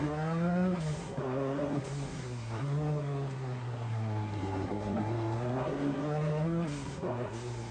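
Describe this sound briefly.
Ford Sierra RS Cosworth rally car's turbocharged four-cylinder engine heard from inside the cabin at racing speed, its revs climbing and dropping again and again through the gears. A few short, sharp bursts of noise come in between.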